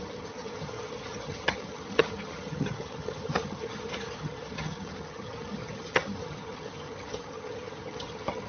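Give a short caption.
A wooden spoon stirring chicken feet in a stainless steel pan, with scattered knocks and clicks of the spoon against the pan.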